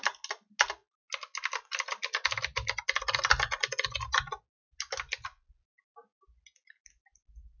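Rapid typing on a computer keyboard, stopping a little after four and a half seconds in, followed by a few faint clicks.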